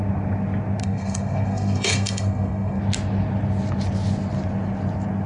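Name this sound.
clicks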